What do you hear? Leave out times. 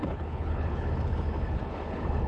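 Medium-duty tow truck engine idling steadily with a low, even drone, and a few light clicks of hand tools over it.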